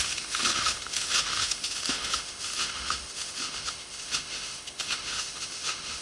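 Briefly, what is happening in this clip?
Snowshoe footsteps crunching in snow, a quick run of crisp steps that grows fainter as the walker moves away.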